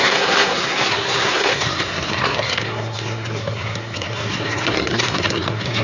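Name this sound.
pigs eating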